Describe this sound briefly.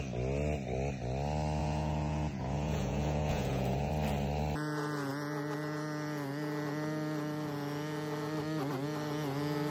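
Stihl string trimmer engine revving unevenly just after starting.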